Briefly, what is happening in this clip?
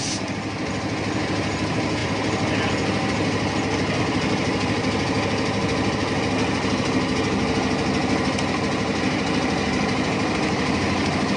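Heavy-equipment engine running steadily at idle.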